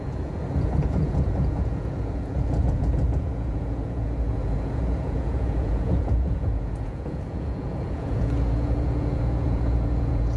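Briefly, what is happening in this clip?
A car driving, heard from inside.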